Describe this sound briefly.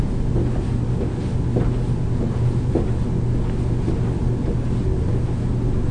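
A steady low hum.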